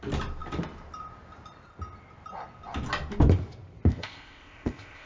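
Several scattered knocks and thumps, the loudest about three and a half seconds in, with a faint steady high tone in the first half.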